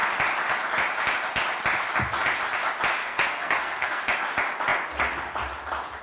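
Audience applauding: a room full of people clapping steadily, thinning out near the end.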